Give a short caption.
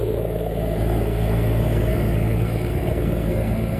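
A large vehicle engine running loudly nearby.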